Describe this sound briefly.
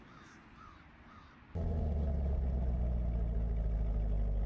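Car engine idling steadily through quad exhaust tips, a loud low hum.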